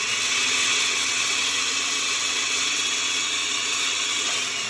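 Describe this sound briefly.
Oster countertop blender motor running, puréeing sautéed spinach and basil with milk and fresh cheese into a thick green sauce.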